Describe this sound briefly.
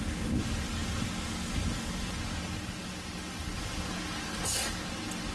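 Steady low rumble of outdoor background noise.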